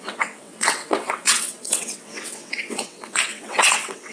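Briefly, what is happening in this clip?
Close-miked mouth sounds of a person eating rice and curry by hand: irregular chewing, crunching and wet smacking clicks, with a few longer wet, squishy sounds among them.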